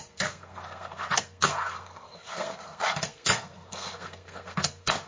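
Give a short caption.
Fingerboard tricks on a hard tabletop: many sharp clacks, irregular and often in quick pairs and clusters, as the board's tail pops and the board lands.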